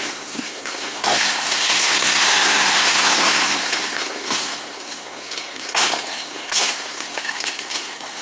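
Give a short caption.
Cooking sounds: frequent knocks and clinks of utensils.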